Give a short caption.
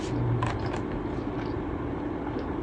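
Close-up chewing of a sushi roll, with short faint wet clicks scattered through, over a low steady hum.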